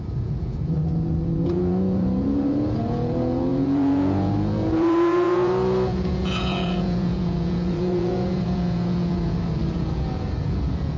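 Porsche engine heard from inside the cabin, pulling at full throttle: its pitch climbs for about five seconds, then levels off and holds steady.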